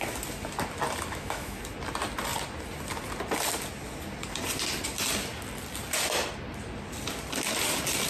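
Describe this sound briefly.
Groceries being handled and unpacked: plastic packaging and bags rustling and crinkling in irregular bursts, with a few sharp clicks and knocks as items are picked up and set down.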